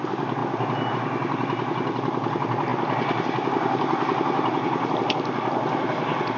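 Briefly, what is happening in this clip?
Hands scooping and slapping wet riverbank mud.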